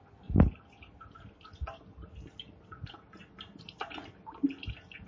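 Tamarind water being strained: a spoon pressing and scraping tamarind pulp in a steel mesh strainer, with liquid dripping into a steel bowl below. Scattered small taps and drips, with a soft knock about half a second in.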